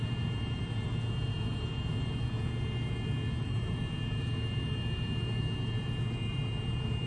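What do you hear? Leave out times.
John Deere combine harvester running while its header cuts wheat, heard from inside the cab.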